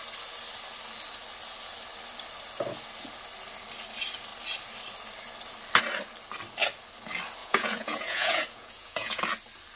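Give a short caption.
Tomatoes and green chillies sizzling in oil in a clay pot, with a metal spoon clicking and scraping against the pot as they are stirred.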